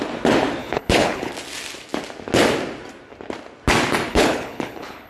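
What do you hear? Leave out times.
Fireworks going off in a steady run of bangs, each with a trailing echo.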